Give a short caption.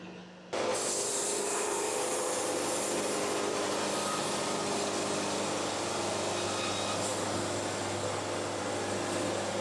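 A low hum.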